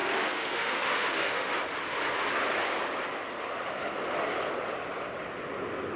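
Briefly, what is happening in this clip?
A formation of Snowbirds CT-114 Tutor jets, each powered by a single J85 turbojet, flying past in a steady jet roar.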